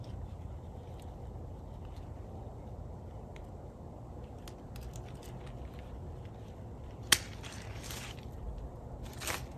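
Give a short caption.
Hand pruning of a sweet lemon bush: scattered faint clicks of shears snipping twigs.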